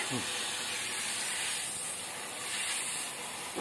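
Oxy-fuel cutting torch flame hissing steadily as it plays on the steel shell of a motorcycle muffler.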